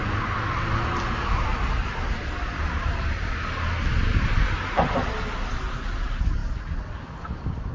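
Street traffic: a car's tyre and engine noise passing along the road and fading out near the end, over a steady low rumble of wind on the microphone.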